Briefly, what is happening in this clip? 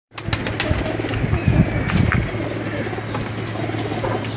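Domestic pigeons cooing in a rooftop loft, with scattered sharp clicks and a steady low hum underneath.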